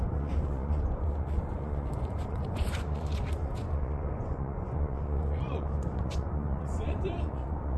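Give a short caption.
Steady wind rumble on the microphone from a 10 to 15 mph breeze, with a few light clicks.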